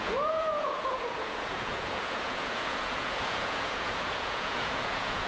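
Steady rushing noise of water and a raft sliding fast down the inside of an enclosed tube waterslide. Near the start a rider gives one short whoop that rises and falls in pitch.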